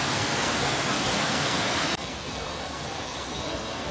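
Steady rush of a small waterfall pouring over rocks and splashing into a shallow pool. A little over two seconds in, the rush drops suddenly to a somewhat quieter level.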